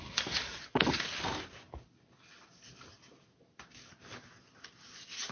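Sheets of paper rustling and being handled, in two spells with a quieter gap of a couple of seconds between them.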